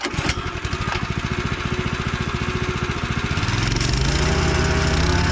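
Small petrol engine of a plate compactor running at a low speed with a rapid even putter, then revving up about three seconds in and holding a steady higher speed. It cuts off suddenly near the end.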